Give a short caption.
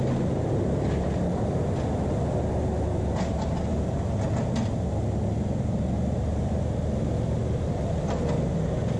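Small motorcycles and scooters running past on a narrow road, a steady low engine rumble.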